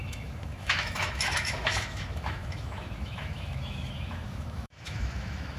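A mule's hoofbeats on dirt, with a clattering metal rattle about half a second in that lasts about a second.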